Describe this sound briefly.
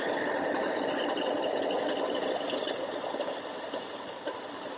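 A model Class 37 diesel locomotive running along the track, its factory-fitted DCC sound decoder playing the English Electric diesel engine sound through the onboard speaker, mixed with the model's own running noise.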